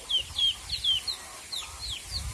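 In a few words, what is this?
bird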